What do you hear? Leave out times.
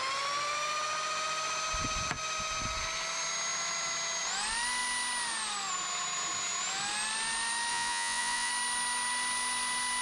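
Corded electric drill boring into a metal workpiece clamped in a vise.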